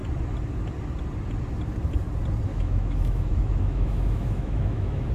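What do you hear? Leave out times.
Inside the cabin of a moving BMW car: a steady low rumble of engine and tyre road noise while driving, with no belt squeal to be heard.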